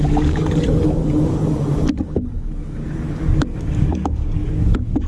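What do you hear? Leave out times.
A hooked fish splashing beside a plastic fishing kayak, with several sharp knocks against the hull, over steady wind and water noise.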